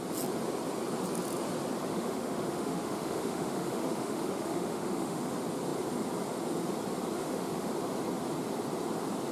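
Shallow, rocky river running fast over stones: a steady rushing of water.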